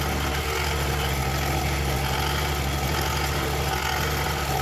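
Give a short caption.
Woodstar SD 16 scroll saw running steadily, its blade cutting through a wooden blank.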